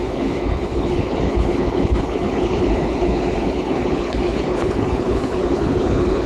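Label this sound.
wind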